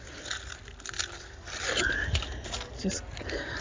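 Sharp scissors snipping through plant stalks, with the leaves rustling and crunching as the stems are handled: a string of short, irregular clicks and crunches.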